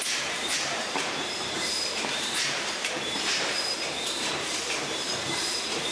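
Large Snow stationary gas engine turning over slowly during starting: hissing puffs about once a second over a steady mechanical clatter.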